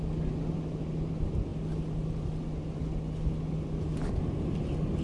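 A steady low motor hum, like a boat engine, that fades about four seconds in, over a low rumble of wind and surf.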